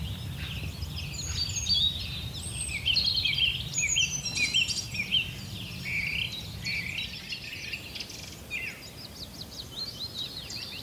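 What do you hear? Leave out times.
Small songbirds chirping and singing in fast, high, twittering phrases, several overlapping, with short lulls between bursts.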